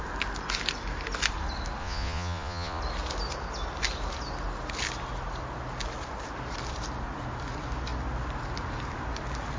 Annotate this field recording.
walk through the garden and listen to the surrounding sound on a Saturday afternoon